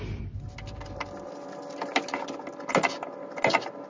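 Paper being handled, then a desk stapler clicking sharply through the fold of a small paper booklet: a few clicks, the two loudest about three seconds in and half a second apart.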